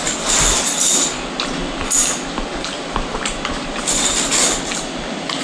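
A person chewing a mouthful of chili, with soft wet mouth noises and a few faint clicks of a metal spoon against the tin can.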